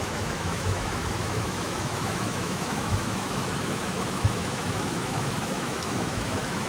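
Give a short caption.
Creek water rushing and splashing over rocks and small cascades, a steady even rush.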